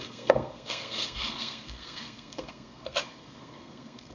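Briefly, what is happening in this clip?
Eating and table-handling sounds: a fork and fingers working food on a wooden board, with a few sharp clicks of cutlery.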